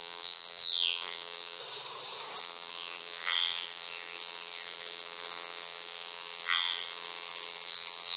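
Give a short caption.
Philippine trogon calls from two spliced recordings.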